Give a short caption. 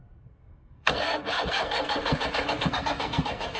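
Two sharp clicks.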